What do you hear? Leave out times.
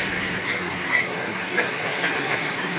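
Amtrak Superliner double-deck passenger cars of the Coast Starlight rolling slowly past close by, a steady low rumble of wheels on rail with faint clicking over rail joints.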